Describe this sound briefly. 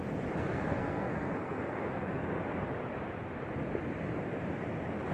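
Small sea waves breaking and washing up a sandy beach.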